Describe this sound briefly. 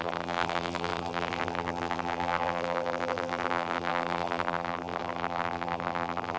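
Steady motorway traffic noise from lorries, cars and a coach passing: a continuous, even hiss of tyres on the road surface mixed with engine sound.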